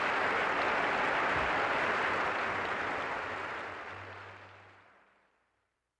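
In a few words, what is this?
audience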